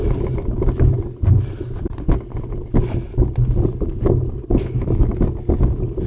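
Mountain bike ridden fast over rough trail: the bike rattles and clatters with frequent irregular knocks as the tyres hit bumps, over a low rumble.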